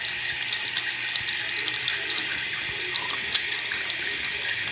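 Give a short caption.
Steady rushing hiss with many faint crackles, like water running from a tap.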